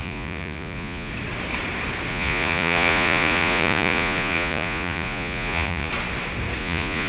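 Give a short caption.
Seawater washing and sloshing in a sea cave around a kayak, a steady hiss that swells and eases in slow surges.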